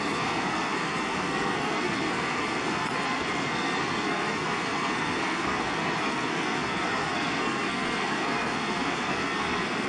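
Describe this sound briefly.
Twin Falls, a 31-foot waterfall, giving a steady rush of falling water.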